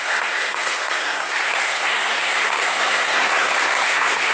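Congregation applauding, the clapping swelling louder about one and a half seconds in.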